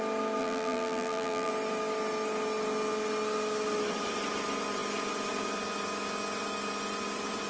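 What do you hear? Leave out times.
Hydraulic test rig running with a steady mechanical whine of several tones over a noisy hiss.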